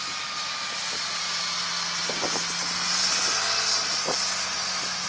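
Emergency-service hovercraft's engine and propeller running in a steady drone with a held whine as it crosses the ice. A sharp knock about four seconds in.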